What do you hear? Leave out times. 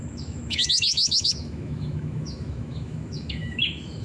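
Female black-winged flycatcher-shrike (jingjing batu) calling.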